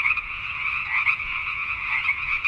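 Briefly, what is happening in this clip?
Chorus of many Pacific tree frogs (Pacific chorus frogs) calling at once, their short croaking calls overlapping into a continuous, unbroken din.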